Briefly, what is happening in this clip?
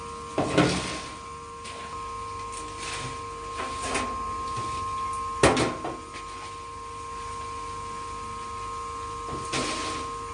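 Plastic baskets being handled, knocking and clattering against each other and the steel vat now and then.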